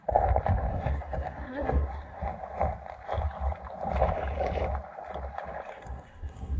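Muffled underwater noise picked up by a GoPro in its waterproof housing: a low rumble with scattered knocks and clicks, dropping out briefly just after the start.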